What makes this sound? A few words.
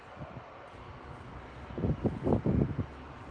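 wind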